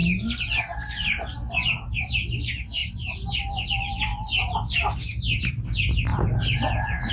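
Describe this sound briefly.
Baby chicks peeping without pause.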